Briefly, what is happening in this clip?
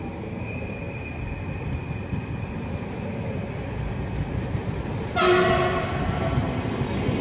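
PKP Intercity electric multiple unit pulling out of the station: a steady low rumble of the moving train.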